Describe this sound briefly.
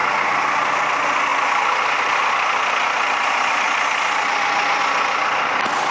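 Excavator diesel engine running steadily, heard close from the cab.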